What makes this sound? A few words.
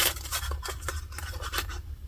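plastic sheet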